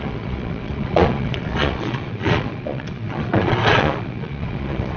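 About five faint clicks and knocks of things being handled on a workbench, the last two, about three and a half to four seconds in, a little louder.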